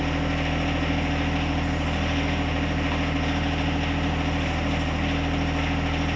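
A John Deere compact tractor's diesel engine running steadily at a constant speed, powering the backhoe hydraulics while the newly installed hydraulic thumb is cycled to check for leaks.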